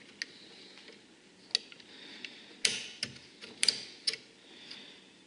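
Light metal clicks and taps of small parts and a tool handled in a Saiga-12 shotgun receiver, about eight at irregular spacing, the loudest two close together near four seconds in.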